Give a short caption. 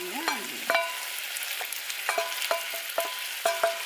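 Chicken adobo with potatoes sizzling in a frying pan, stirred with a wooden spatula that knocks and scrapes against the pan many times.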